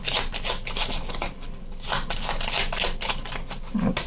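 A deck of oracle cards being shuffled by hand: a quick, uneven run of light card flicks and slaps, with a brief lull in the middle.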